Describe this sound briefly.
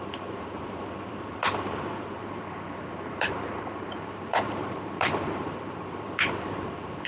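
Computer keyboard keystrokes from slow typing.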